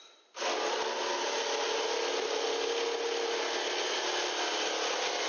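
Corded hand jigsaw starting up about half a second in and cutting steadily through 4 mm plywood.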